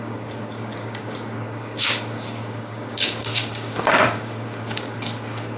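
A roll of white tape being handled and torn: a sharp rip about one and a half seconds in, a quick run of small clicks, then a second, lower rasp about three and a half seconds in.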